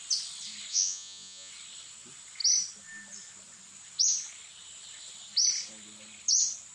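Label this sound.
bird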